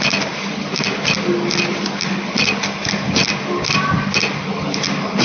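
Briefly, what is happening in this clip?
Typing on a computer keyboard: irregular keystrokes, some in quick pairs and small clusters, over a faint steady hum.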